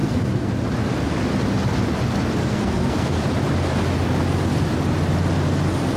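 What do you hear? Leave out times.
Motor yachts' inboard engines droning as the boats run through an inlet, over the rush of wake and surf, with wind buffeting the microphone.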